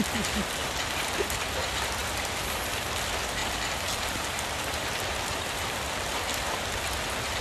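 Steady rain falling, an even hiss without pauses.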